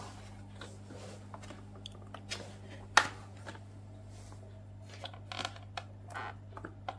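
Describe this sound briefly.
Plastic filter parts and packaging being handled: scattered light clicks and rustles.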